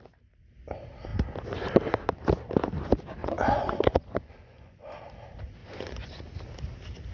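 Handling noise from a phone being held and adjusted: a rapid run of clicks, knocks and rubbing against the microphone from about half a second in to just past halfway, then a quieter steady rustle.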